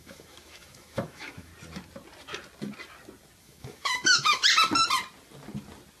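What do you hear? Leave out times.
Two whippets tussling over a plush tug toy: low growls come and go, with short clicks of claws on a wooden floor.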